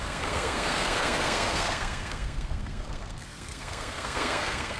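Small waves washing up onto a stony, shingle foreshore, swelling about a second in and again near the end.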